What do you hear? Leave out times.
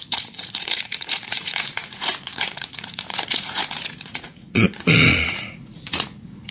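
Foil trading-card pack being torn open by hand, its metallic wrapper crackling and crinkling in irregular bursts.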